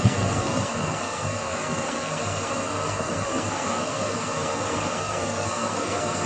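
Steady fan-like hum of air conditioning.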